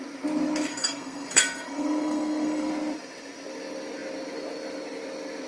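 Electric motors of a homemade aluminium robot arm whining in start-stop runs of about a second as its joints move, with a fainter hum in between. A sharp metallic click about a second in is the loudest sound.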